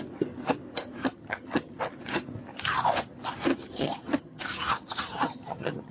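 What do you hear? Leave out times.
Close-miked biting and chewing of freezer frost.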